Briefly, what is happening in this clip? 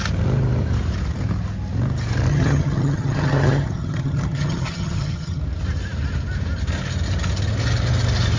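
Motorcycle engine running and revving, its pitch rising and falling.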